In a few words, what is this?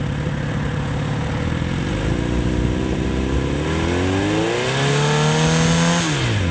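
motorcycle exhaust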